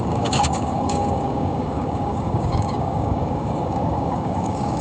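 Gill net being hauled by hand into a small boat: a few faint clicks and one sharp knock about half a second in, over a steady low rumble.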